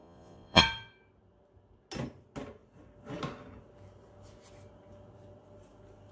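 A sharp clink with a short ringing tone about a second in, as something strikes the glass mixing bowl, followed by a few duller knocks and scrapes of a spatula in the bowl as whipped egg whites are folded into batter. A faint steady hum lies underneath.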